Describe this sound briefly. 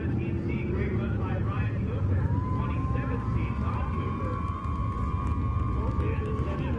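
Sport modified race cars running laps on a dirt oval, their engines a steady drone, with people's voices over it at times.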